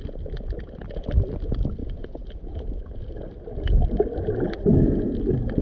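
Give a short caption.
Underwater sound of a coral reef picked up by a GoPro's bare microphone.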